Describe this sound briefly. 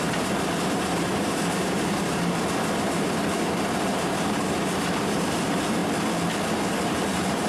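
Steady loud roar of a commercial kitchen gas burner heating a large aluminium pot of sambar.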